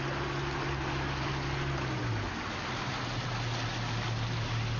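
A boat's engine running with a steady low hum, its pitch dropping a little just over two seconds in, over a constant rushing hiss of water along the hull.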